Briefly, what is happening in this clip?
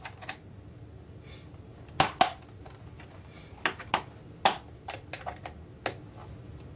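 Sharp plastic clicks and snaps, several in quick pairs, from a ViewSonic VG730m LCD monitor's plastic casing being pried away from the screen, its retaining tabs popping loose.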